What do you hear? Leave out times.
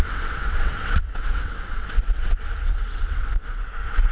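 Wind buffeting the microphone of a head-mounted action camera during a downhill ski run, a loud steady low rumble, with skis scraping over packed snow and a few sharp clicks.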